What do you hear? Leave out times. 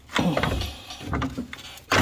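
Metal knocks from a pry bar levering an engine on its mount brackets.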